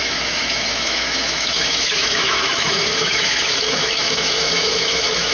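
Bathroom sink tap running steadily into the basin while a face is rinsed off with a washcloth, getting a little louder about one and a half seconds in.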